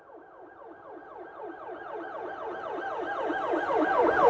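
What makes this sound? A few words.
siren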